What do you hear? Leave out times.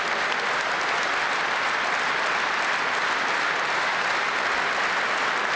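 A large seated audience applauding in a steady, unbroken ovation.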